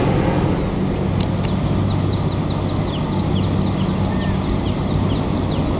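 A bird calling in a rapid series of short, high, downward-sliding chirps, about two to three a second, starting about a second in. Under it runs a steady low rumble of distant jet aircraft noise across the airfield.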